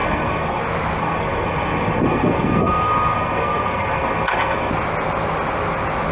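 A softball bat hits a pitched softball once, about two-thirds of the way in: a sharp crack with a brief metallic ring, over steady background noise.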